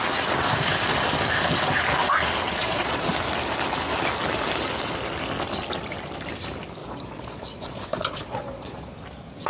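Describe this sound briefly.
Pork belly and wood ear mushrooms sizzling in an aluminium pot as they are stirred, with spoon scrapes and a few sharp metal clinks against the pot and its lid.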